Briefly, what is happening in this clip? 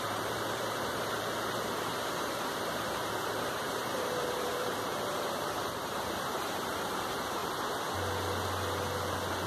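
Heavy rain pouring down: a dense, steady hiss of falling water.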